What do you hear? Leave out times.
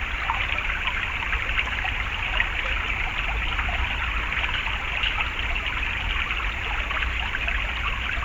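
Shallow stream trickling and babbling over stones, steady throughout.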